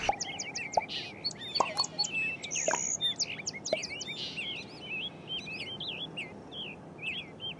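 Many birds chirping and calling rapidly over one another, quick high chirps that rise and fall, busiest in the first half.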